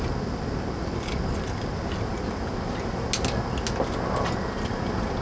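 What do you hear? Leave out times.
Steady outdoor background rumble, with a few sharp clicks and rustles as a cloth handbag is rummaged through and a plastic water bottle taken out.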